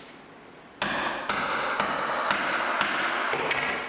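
Hammer striking a chisel set in the seam of oak floorboards, about two sharp blows a second, starting about a second in and tapering off with a few lighter taps.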